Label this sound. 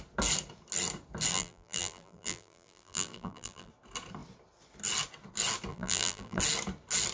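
ratchet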